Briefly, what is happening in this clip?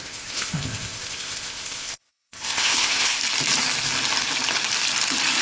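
Chicken pieces sizzling in hot oil in a frying pan.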